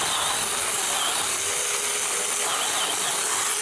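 Battery-powered 4-inch mini chainsaw running steadily while cutting through wood. Its motor whine wavers slightly in pitch as the chain bites.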